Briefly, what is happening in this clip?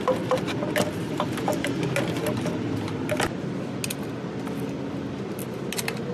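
Clicks and clinks of hand tools and engine parts being handled.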